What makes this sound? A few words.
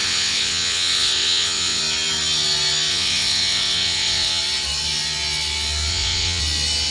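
angle grinder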